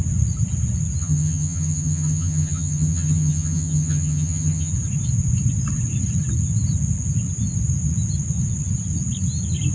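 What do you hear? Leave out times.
Low, steady rumble of wind on the microphone, with a thin, steady high-pitched drone of insects from the marsh reeds.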